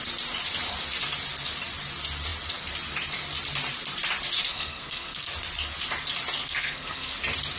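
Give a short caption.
Potato chips deep-frying in hot oil in a wok: a steady sizzle with scattered crackles.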